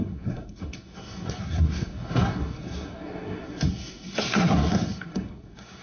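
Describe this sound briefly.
Fisher & Paykel dishwasher drawer tub being worked on its slides in its cabinet chassis: irregular plastic knocks, scrapes and thunks.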